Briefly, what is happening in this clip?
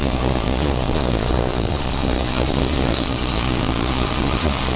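Steady wind rush and low rumble on a helmet camera's microphone while riding a sport motorcycle at around 60 km/h, with the engine's drone underneath. The camera's microphone is said to be faulty.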